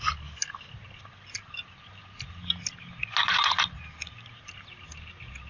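Eating cooked crab: scattered small clicks and crunches of crab shell being cracked and chewed, with a short burst of crunching about three and a half seconds in.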